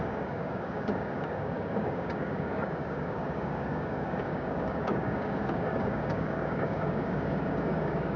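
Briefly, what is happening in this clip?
Cab interior of a moving MAN TGS 26.320 lorry. Its six-cylinder diesel runs steadily under constant road and tyre noise, with occasional faint clicks.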